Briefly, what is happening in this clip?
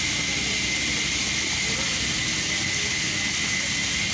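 Concrete pump running while concrete is pumped through the delivery line: steady machine noise with a strong high hiss and a steady high whine, starting abruptly.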